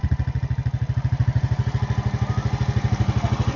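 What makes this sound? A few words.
motorcycle engine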